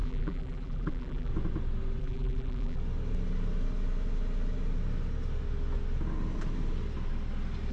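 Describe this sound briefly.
Mercedes-Benz Unimog's diesel engine running steadily in fourth gear as the truck pulls slowly through a water-filled pit.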